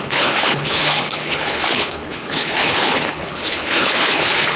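A bag or pouch being opened and rummaged through: a string of short, scratchy rustles and handling noises, over a faint steady low hum.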